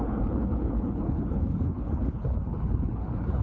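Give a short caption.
Continuous roar of a heavy jet's engines as it passes overhead after departure, rough with wind buffeting the microphone.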